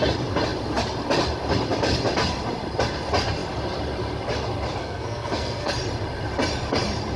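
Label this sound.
train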